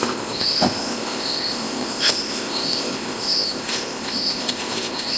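Insects chirping in short high pulses, a little faster than once a second, over a steady thin high drone. A few sharp snaps cut through, from an African elephant breaking leafy twigs as it feeds.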